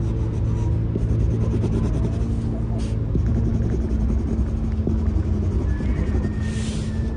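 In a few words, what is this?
rooster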